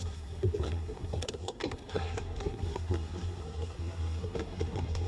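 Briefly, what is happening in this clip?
Mountain bike riding over dirt and gravel trail, heard through an action camera's microphone: wind buffeting the microphone with a low rumble, tyre noise, and the bike rattling with frequent sharp clicks and knocks over bumps.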